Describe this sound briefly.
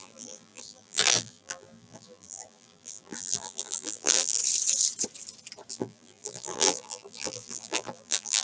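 Plastic wrapping on a box of trading cards being handled and torn open.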